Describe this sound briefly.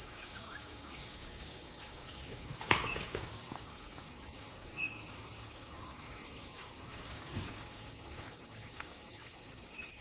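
Steady, loud chorus of insects in tropical bush, a continuous high-pitched buzz.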